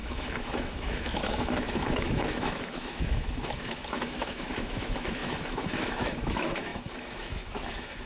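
Mountain bike rolling slowly over a dirt trail covered in dry fallen leaves while being pedalled uphill: tyre noise with frequent small clicks and rattles from the bike. There is one sharp knock about two-thirds of the way through.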